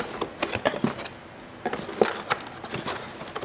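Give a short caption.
A small cardboard box being opened by hand: flaps bent back and the packing inside rustled and crinkled, with an irregular run of small clicks and taps.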